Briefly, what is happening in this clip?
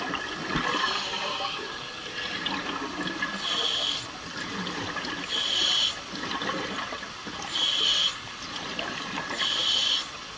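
Underwater bubbling from a diver's breathing.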